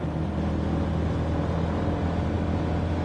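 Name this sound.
scooter engine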